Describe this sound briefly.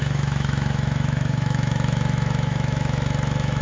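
International Harvester garden tractor's engine running steadily as the tractor is driven across a lawn.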